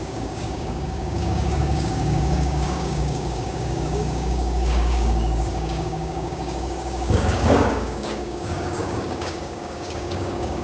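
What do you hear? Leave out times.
Workshop ambience.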